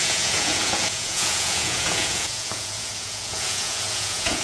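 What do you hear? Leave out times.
Marinated prawns sizzling as they are dropped into hot oil in an iron kadai.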